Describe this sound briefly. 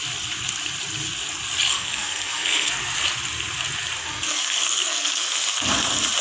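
Chicken pieces sizzling as they fry in hot ghee with browned onions in a wok, a steady crackle, with a few dull knocks now and then.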